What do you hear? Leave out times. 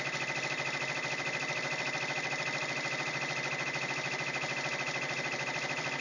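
Brother PR655 six-needle embroidery machine stitching steadily at full speed: a rapid, even chatter of needle strokes over a steady high hum.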